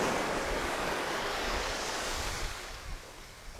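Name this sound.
waves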